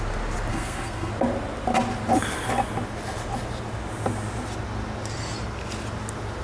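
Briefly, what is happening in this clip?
A few light clicks and knocks from handling a plastic engine-oil bottle and funnel at a motorcycle's oil filler, over a steady low hum.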